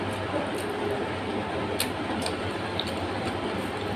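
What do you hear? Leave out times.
Eating by hand: a few scattered wet clicks and smacks from fingers working rice and curry and from chewing, over a steady background hiss and low hum.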